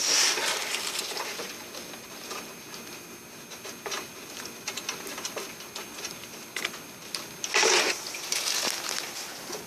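Pet rats moving about their cage, making small scratching and rustling noises, with a sharp click at the very start and a louder burst of rustling about seven and a half seconds in.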